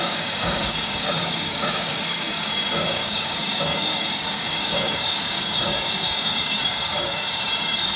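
Steam locomotive giving off a loud, steady hiss of steam.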